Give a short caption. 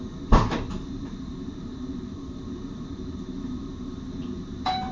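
Cab of an NS SGMM Sprinter electric train standing still: a steady low hum with scattered clicks and knocks.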